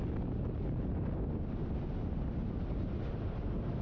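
Wind buffeting the microphone over the steady rumble of an Indian Railways express train running along, heard from the side of the moving coach.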